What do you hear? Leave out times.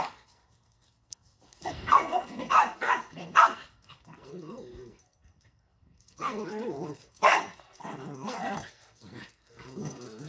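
Dogs barking in rough-and-tumble play.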